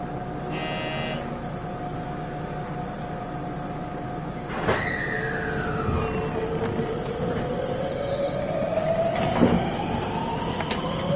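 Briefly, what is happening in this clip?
521 series electric train pulling away from a station, heard from inside a motor car: the traction motors whine in several tones that climb steadily in pitch as the train gains speed. The running noise grows louder.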